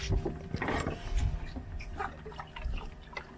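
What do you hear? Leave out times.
Sea water lapping and splashing against the side of a small wooden fishing boat, with scattered light knocks on the hull and a faint steady hum underneath.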